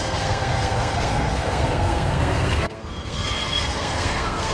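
Airliner engine noise, a steady loud rumble with a hiss above it. About three seconds in it cuts out for an instant, then comes back.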